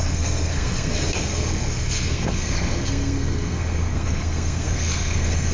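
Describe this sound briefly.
Hot engine oil pouring steadily from the open drain plug hole of a 2021 Toyota Tacoma's oil pan into a drain pan, a continuous splashing rush over a steady low hum, with a couple of faint clicks.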